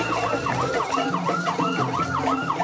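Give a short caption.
Ambulance siren in fast yelp mode.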